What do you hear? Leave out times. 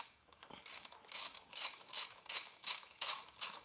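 Hand ratchet with a spark-plug socket clicking as it is swung back and forth to unscrew old spark plugs.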